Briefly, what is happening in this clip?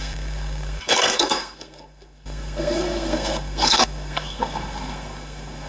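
A metal scribe scratching and a plastic drawing template clattering against a steel knife blank and wooden bench.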